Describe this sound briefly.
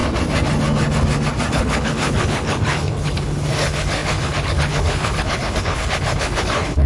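A wash mitt scrubbing a soapy alloy wheel, with quick wet rubbing strokes.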